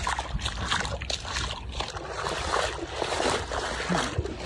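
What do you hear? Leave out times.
Footsteps splashing through shallow brine over a salt crust, an irregular run of sloshing crackles. Wind rumbles on the microphone underneath.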